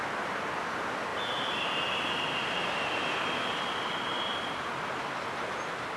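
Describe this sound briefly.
Steady noise of dense multi-lane road traffic: car and bus engines and tyres.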